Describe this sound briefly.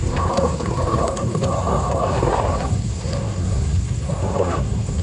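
RGT EX86100 V2 scale RC crawler's electric motor and gear train whining in short throttle bursts, the pitch rising and falling as it climbs wet rocks, with brief pauses between bursts. A steady low rumble runs underneath.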